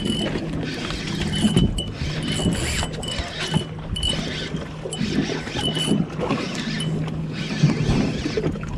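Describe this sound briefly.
Boat's outboard motor running at idle with a steady low hum, under a wash of wind and water noise. Scattered knocks and clicks run through it.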